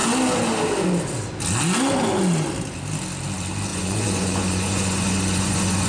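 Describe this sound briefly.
Lamborghini Aventador's V12 running loud through an iPE aftermarket exhaust, inside a covered carpark.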